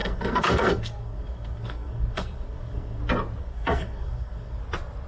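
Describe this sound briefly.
Hard plastic car interior trim parts and a plastic pry tool being handled: scattered clicks and knocks.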